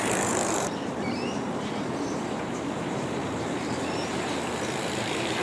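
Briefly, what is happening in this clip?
A mountain bike rolling in on asphalt over steady outdoor street noise.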